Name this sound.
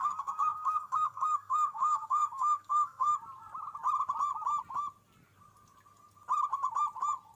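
zebra dove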